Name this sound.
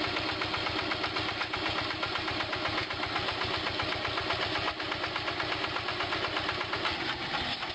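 tractor engine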